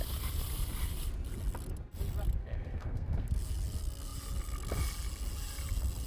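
Large saltwater spinning reel working under load against a hooked roosterfish: mechanical clicking and gear noise, with a thin steady whine from about four and a half seconds in, over a steady low rumble of wind and sea.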